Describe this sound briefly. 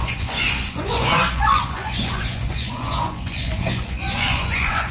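Chickens clucking, a run of short repeated calls.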